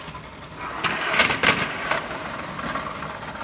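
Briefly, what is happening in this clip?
Sharp metal clunks at intervals.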